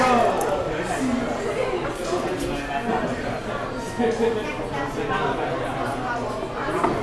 Appleton, WI, USA - Café
The sounds of the café during the dinner rush. The muzak starts immediately, at 0:25 you hear chair or table scrapes. At around 0:41, the background sound changes.
28 October